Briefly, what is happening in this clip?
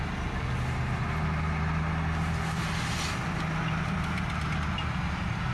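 A vehicle engine idling steadily, a low even hum.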